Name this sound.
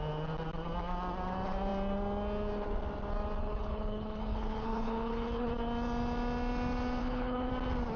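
kart engine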